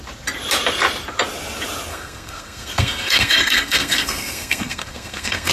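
Steel hitch bracket and fittings being rocked and worked into place by hand on a garden tractor's three-point hitch: scattered metal clicks and knocks, with a quick cluster about three to four seconds in.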